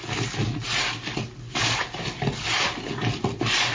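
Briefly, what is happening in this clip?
Rubber-gloved hands tossing raw potato wedges with seasoning in a plastic bowl.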